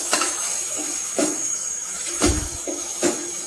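Spatula stirring raw chicken pieces and onions in an earthenware clay pot while they sauté: a handful of faint, wet scrapes and knocks at irregular spacing.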